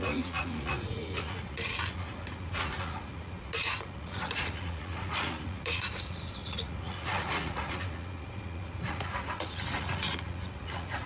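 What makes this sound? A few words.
cutlery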